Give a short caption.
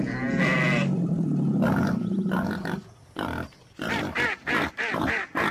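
A string of animal calls, one short cry after another with abrupt cuts between them.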